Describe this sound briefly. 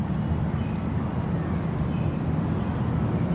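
Steady low background rumble, with faint high chirps now and then and no distinct cracks from the snail shells.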